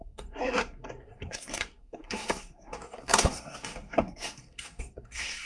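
Plastic shrink wrap crinkling and tearing as a sealed box of baseball cards is unwrapped by hand, with irregular crackles and clicks of the cardboard box being handled.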